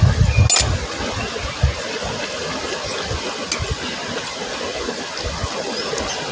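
Metal camp coffee pot and cup clinking as they are handled at a campfire: a sharp clink about half a second in and a lighter one about three and a half seconds in, with soft handling knocks between.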